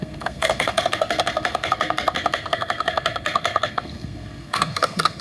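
RK61 mechanical keyboard with red switches, its keys pressed hard and fast: a rapid run of key clicks, about nine a second, a short pause near the end, then another burst.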